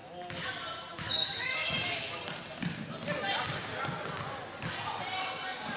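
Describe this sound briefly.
Basketball dribbled on a hardwood gym floor during play, under a steady background of indistinct players' and spectators' voices in a large gym.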